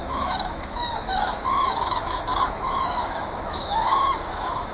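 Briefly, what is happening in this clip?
A large migrating flock of common cranes calling overhead, many rolling calls overlapping continuously.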